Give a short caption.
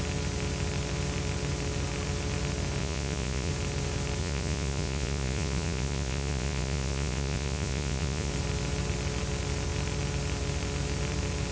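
Steady electrical hum with a layer of hiss and static, the level and tones never changing: the noise floor of a film transfer, with no sound from the filmed scene.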